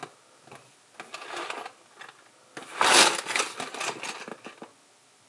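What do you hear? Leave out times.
A LEGO set's cardboard box being handled and opened by hand: scattered taps and clicks.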